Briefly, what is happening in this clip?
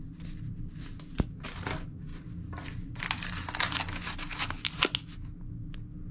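Paper and plastic toiletry wrappers rustling and crinkling as they are handled, in several bursts.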